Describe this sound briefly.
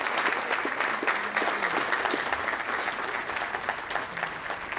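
Audience applauding, many people clapping together.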